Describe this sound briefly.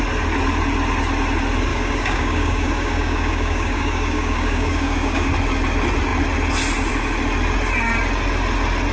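Diesel engine of an Iveco side-loader garbage truck running steadily at idle.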